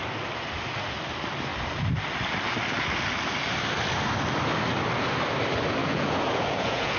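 Blizzard wind blowing, a steady rushing noise that swells slightly toward the end, with a brief low thump about one and a half seconds in.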